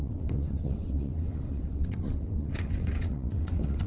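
Steady low room hum with scattered light clicks and scratches, a few of them bunched together about two and three seconds in.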